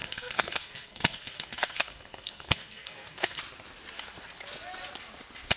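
Airsoft guns firing in irregular single shots: about ten sharp cracks spread unevenly through the few seconds, with faint voices in the background.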